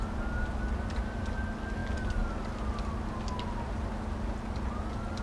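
A siren wailing faintly: a single tone that slowly rises, holds and falls, then starts rising again near the end. Under it a steady hiss of rain with scattered drip ticks.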